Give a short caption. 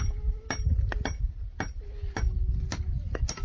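Broken concrete cinder blocks knocking and clinking against one another as they are lifted and shifted in a rubble pile. About a dozen sharp, irregular knocks, some ringing briefly, over a low steady rumble.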